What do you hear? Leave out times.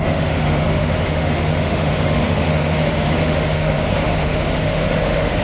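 Heavy truck engine idling steadily.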